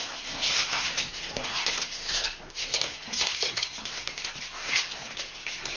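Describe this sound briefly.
Two pugs and a fox terrier play-fighting: dog vocal noises mixed with many quick, irregular clicks and scuffles of claws and paws on a wooden floor.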